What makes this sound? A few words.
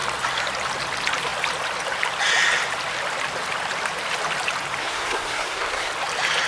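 river water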